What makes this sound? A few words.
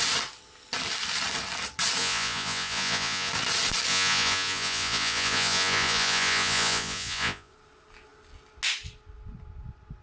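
welding arc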